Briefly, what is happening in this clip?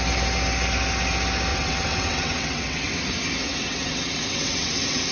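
Mazak CNC mill-turn machine milling a hex with an end mill under flood coolant: steady spindle and cutting hum with a steady whine and coolant spray hiss.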